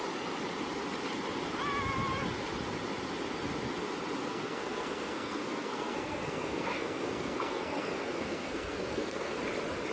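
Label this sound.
waterfall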